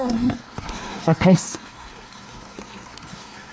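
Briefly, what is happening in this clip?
Footsteps on a rocky, frosty mountain trail with a faint trickle of water, broken by short voice sounds.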